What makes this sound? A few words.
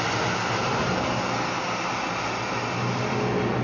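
firework fountain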